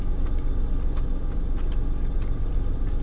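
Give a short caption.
A person chewing a mouthful of pumpkin bread, with small irregular mouth clicks. A steady low rumble runs underneath.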